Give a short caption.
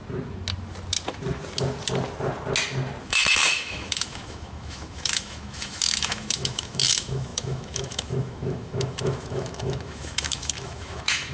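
Ratchet wrench clicking in quick runs as the cylinder head bolts of a Kia Picanto engine are broken loose one by one through a long extension and hex socket. A few sharp cracks come as the tight bolts let go.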